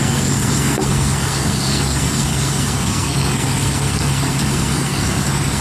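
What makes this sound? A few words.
insects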